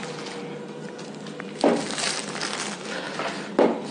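Plastic shrink-wrap crinkling as it is pulled off a smartphone box, with two sharp knocks about two seconds apart.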